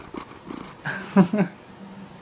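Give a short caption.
Domestic tabby cat purring steadily, close to the microphone.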